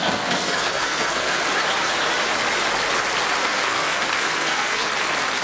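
Studio audience applauding, a steady dense clatter of clapping that holds at an even level throughout.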